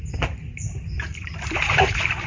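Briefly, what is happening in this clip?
Baby monkey splashing in a plastic tub of water.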